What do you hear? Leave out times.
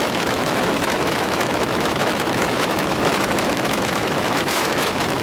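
Sport motorcycle riding at road speed, heard from the rider's seat.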